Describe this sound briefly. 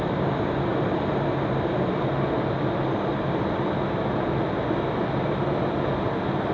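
Steady cockpit noise of an Eclipse 500 twin-jet on final approach: the hum of its two rear-mounted turbofans at approach power mixed with the rush of air over the cabin, unchanging throughout.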